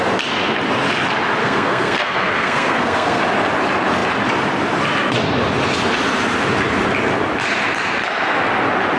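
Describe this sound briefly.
Ice hockey play: skate blades scraping the ice under a steady hiss.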